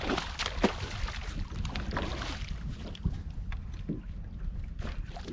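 Wind rumbling on the microphone over choppy water, with several short splashes and slaps of water against a kayak.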